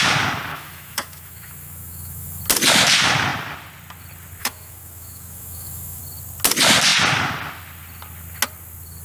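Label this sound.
rifle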